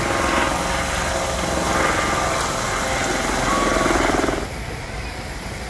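A steady mechanical drone over outdoor background noise. It grows louder about three and a half seconds in, then drops off suddenly about a second later.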